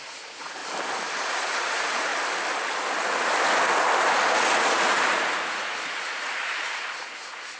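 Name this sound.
sea waves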